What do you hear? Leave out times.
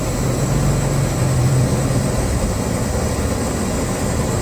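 Brass kerosene pressure stove burning with a steady hiss over a low hum.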